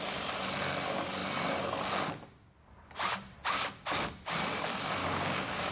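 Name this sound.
drill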